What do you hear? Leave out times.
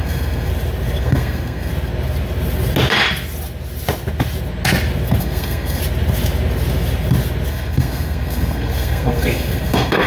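Wooden rolling pin rolling out puff pastry dough on a countertop.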